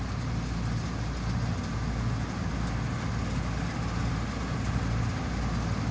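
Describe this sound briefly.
Vishal 328 combine harvester running as it harvests, its engine and machinery a steady drone that grows gradually louder as it comes closer.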